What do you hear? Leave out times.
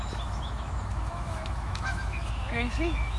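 Geese giving a few short, scattered honking calls over a steady low rumble.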